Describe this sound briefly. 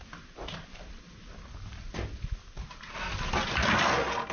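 Irregular knocks, clatter and rustling of objects being handled, with a few louder scraping swishes among scattered sharp clicks.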